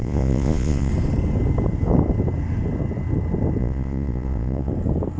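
Wind buffeting the microphone of a camera riding on a moving vehicle, a steady low rumble with ragged gusts, mixed with the vehicle's road and engine noise.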